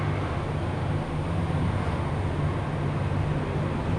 Rende 2nd Rd., 桃園市八德區 - Fireworks and firecrackers
Fireworks and firecrackers, traffic sound
Zoom H2n MS+XY
Bade District, Taoyuan City, Taiwan, 1 March 2018